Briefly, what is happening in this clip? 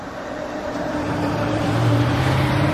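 A car driving past.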